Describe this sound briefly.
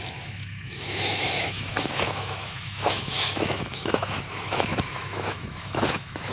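Footsteps walking over dry grass and soil at a steady pace, with a steady low hum underneath.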